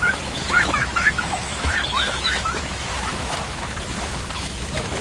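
Children's short, high, wavering cries and shouts mixed with water splashing as they play in a river, over a steady low hum.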